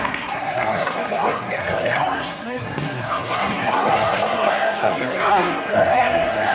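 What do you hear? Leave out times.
A basketball being dribbled on a hardwood gym floor, with players and spectators shouting and chattering, echoing in the gym.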